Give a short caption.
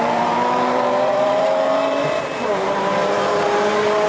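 Mazda RX-8's rotary engine heard from inside the cabin at full throttle on a race track. It runs at high revs.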